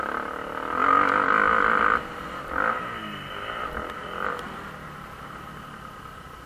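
Motocross bike engine revving hard from about half a second in, cutting back sharply a second later, then giving a couple of short throttle blips before settling lower.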